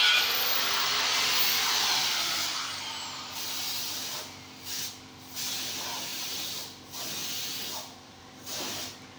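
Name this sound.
spray gun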